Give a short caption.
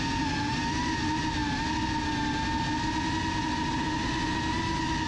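Motors and propellers of a GEPRC Cinelog FPV drone on a 6S battery, whining steadily in flight. The pitch wavers slightly as the throttle shifts.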